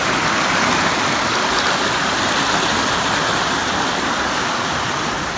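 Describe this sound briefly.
Creek in flood: muddy floodwater rushing steadily over and around a submerged low concrete bridge.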